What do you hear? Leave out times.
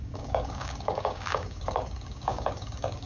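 Light, quick clicking from a battery-powered robotic fish toy swimming in a plastic tub of water.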